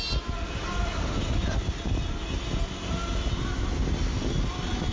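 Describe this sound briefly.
Street traffic heard from a moving vehicle: motorcycle and car engines with a steady low rumble of wind on the microphone.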